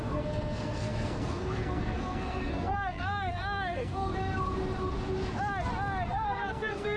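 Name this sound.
fairground ride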